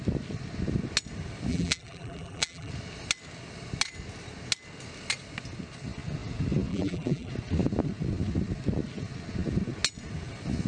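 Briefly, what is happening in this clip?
A hammer driving steel stakes for a curb string line.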